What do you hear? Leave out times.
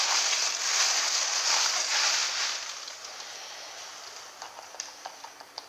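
Plastic bag crinkling and rustling as it is handled.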